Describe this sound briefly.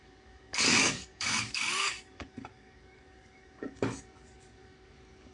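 Handheld electric screwdriver running in short bursts on the small screws of an RC car chassis.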